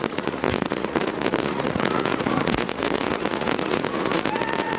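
Fireworks display: a dense, continuous run of sharp cracks and pops from bursting shells over a steady rumbling haze. Near the end a few steady held tones set in.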